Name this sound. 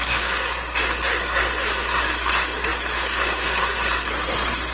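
bench grinder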